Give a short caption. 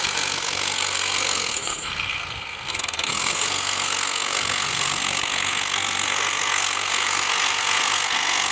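Corded electric chipping hammer with a chisel bit hammering into concrete, breaking it away around upright rebar.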